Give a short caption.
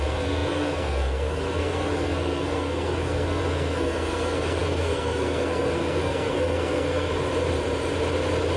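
Heavy diesel earthmoving machinery running steadily, with a deep engine drone and mechanical clatter.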